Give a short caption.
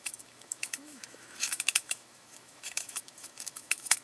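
Hard plastic clicks and snaps of a Transformers Generations Megatron action figure's joints and panels being folded and pegged into place by hand.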